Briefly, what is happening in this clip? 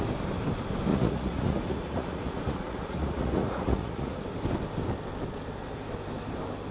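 A 150cc motorcycle engine running steadily at road speed, with rushing wind and road noise.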